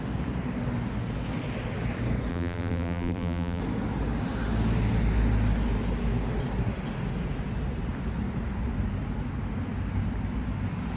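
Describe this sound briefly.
City street traffic.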